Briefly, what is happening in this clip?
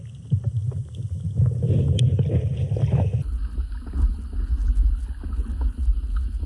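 Water noise heard through a submerged camera: a muffled, low rumble and sloshing with scattered small clicks.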